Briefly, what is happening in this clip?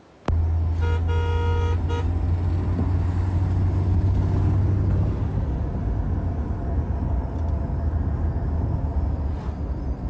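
A car on the move, heard from inside.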